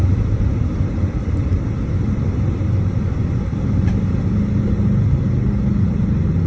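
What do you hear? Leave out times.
Car engine and road noise heard from inside the cabin: a steady low drone.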